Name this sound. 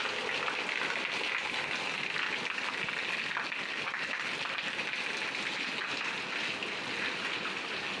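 rain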